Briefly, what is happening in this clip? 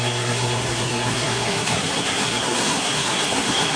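Tire changer machine at work on a scooter tire.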